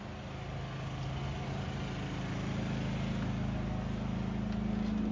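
Steady engine-like motor drone that grows gradually louder, its pitch shifting higher in the second half.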